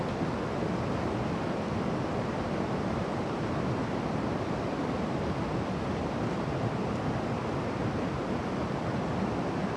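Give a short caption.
Steady rush of a mountain river running over rocks and small rapids.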